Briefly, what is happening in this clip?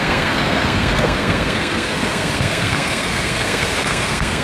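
Small mountain brook running over stones, a steady rushing of water, with a few faint ticks.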